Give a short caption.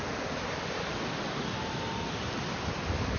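Ocean surf breaking and washing up a sandy beach.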